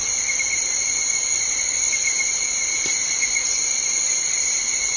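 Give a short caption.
Steady chorus of forest insects, several continuous high-pitched trills at different pitches layered together, the lowest one pulsing slightly.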